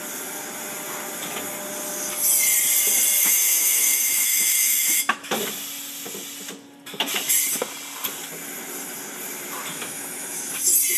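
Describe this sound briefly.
Heat-transfer pail labelling machine cycling.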